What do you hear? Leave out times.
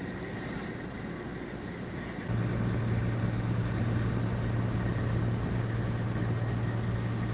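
Heavy truck engines idling.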